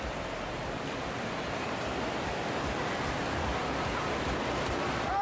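Steady rushing-water din of an indoor waterpark pool, an even wash of noise with no single event standing out.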